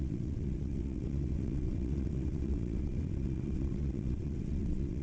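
Steady low rumble inside the cabin of a Boeing 737-800 in flight: its CFM56 turbofan engines and the airflow over the fuselage, with a faint steady whine above it.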